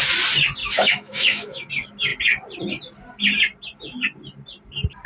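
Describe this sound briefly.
Chickens clucking and chirping in short calls, with several bursts of wing flapping.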